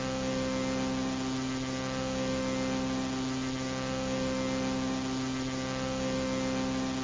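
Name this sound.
hum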